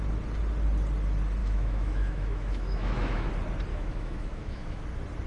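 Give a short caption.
Busy city street traffic: a steady low rumble of buses and cars.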